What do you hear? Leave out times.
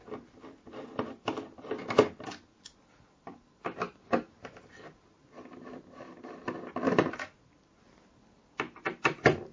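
A Phillips screwdriver unscrewing the screws that hold a motherboard's plastic AM4 retention clips, with clicks and light rattles of the small screws and plastic parts being handled and set down. The sounds come in short bursts with brief pauses between them.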